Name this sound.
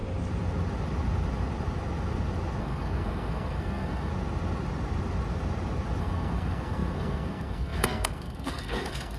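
vending machine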